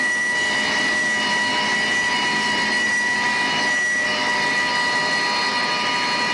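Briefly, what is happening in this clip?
All-gear fishing winch spinning at speed under test: a loud, steady mechanical whine.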